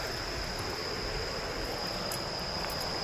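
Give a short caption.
Insects shrilling in one steady high-pitched tone, over the steady rush of a shallow river running over stones.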